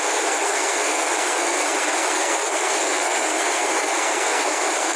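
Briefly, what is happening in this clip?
Mountain stream rushing over rocks: a steady, even water noise with no breaks.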